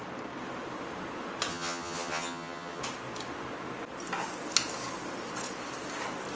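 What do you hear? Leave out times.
A few light clicks and taps of a small spoon against an aluminium cooking pot as salt is spooned into the water.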